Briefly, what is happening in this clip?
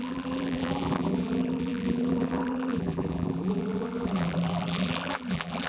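Super 2000 rally cars' four-cylinder engines revving hard at high rpm, the pitch climbing and dropping with gear changes as cars pass by at speed, in several separate passes one after another.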